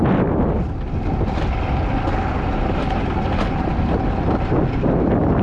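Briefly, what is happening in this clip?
Alpine coaster sled running along its track.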